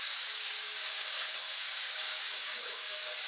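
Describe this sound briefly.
Hand-held power tools sanding and shaping the edges of round holes in a wooden panel. For most of the time a steady, hissing abrasion of a sanding drum on wood.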